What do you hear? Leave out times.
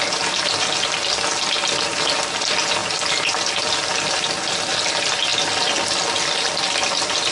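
Breadfruit slices deep-frying in oil in a stainless steel pot: a steady sizzle with dense fine crackling.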